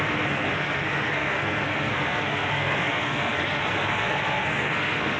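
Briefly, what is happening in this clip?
Electric motor and hydraulic pump of a crane's power pack running steadily with a low hum and a faint whine.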